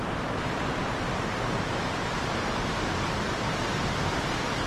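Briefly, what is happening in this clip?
Kootenai Falls rushing: a steady, even hiss of white water with no breaks or changes.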